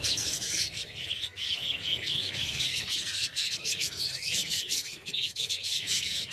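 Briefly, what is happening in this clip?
A flock of budgerigars chirping and chattering all at once, a dense, continuous mass of high chirps.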